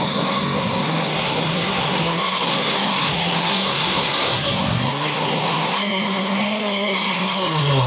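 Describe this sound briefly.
Gasoline chainsaw cutting through a felled tree trunk at high revs. The engine's pitch dips and recovers several times as the chain bites into the wood.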